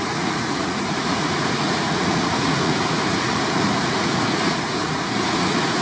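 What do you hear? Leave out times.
Whitewater of a standing river surf wave rushing steadily: one even, unbroken noise.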